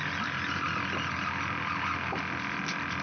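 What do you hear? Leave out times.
A steady mechanical hum made of several fixed tones.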